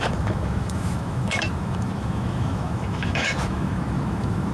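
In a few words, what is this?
knocks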